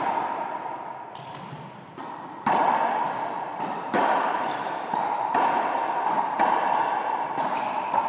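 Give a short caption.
Racquetball rally: sharp cracks of the racquet striking the ball and the ball smacking the court walls, each hit ringing in the enclosed court.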